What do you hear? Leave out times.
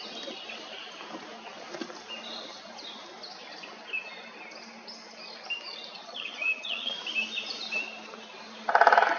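Small birds chirping and singing, many short high notes throughout, with a few louder short bursts.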